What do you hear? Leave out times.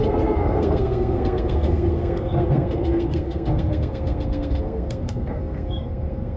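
Electric commuter train running on the rails, with wheel and rail-joint clatter and a motor whine that slides down in pitch.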